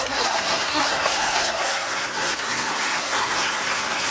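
Studio audience applauding and cheering, with a few voices calling out in the first couple of seconds.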